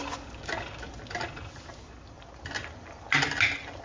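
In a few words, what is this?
stirring spoon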